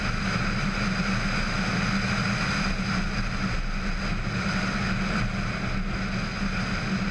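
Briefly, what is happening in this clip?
VW Tiguan driving along a country road, heard from a camera on its bonnet.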